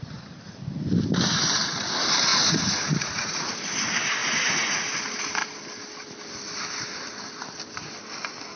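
Skis hissing and scraping across firm snow, starting suddenly about a second in, loudest while the skier is close and fading as he moves away. Before that, low thumps of wind buffeting the microphone.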